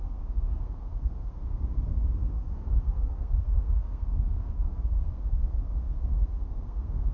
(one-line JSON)
{"title": "Old Sarum, Salisbury, UK - 037 Old Sarum ambience", "date": "2017-02-06 13:15:00", "latitude": "51.09", "longitude": "-1.81", "altitude": "92", "timezone": "GMT+1"}